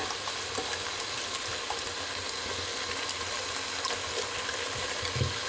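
Minced beef frying in a pot, a steady sizzle with scattered small pops and crackles, as tomato passata is poured over it. A dull thump about five seconds in.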